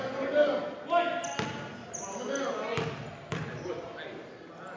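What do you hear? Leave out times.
Basketball bouncing on a hardwood gym floor amid players' and spectators' shouts, echoing in a large gym.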